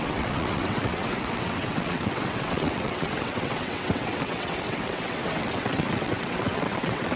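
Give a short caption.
Heavy rain falling steadily: a dense, even wash of drops with small swells in strength.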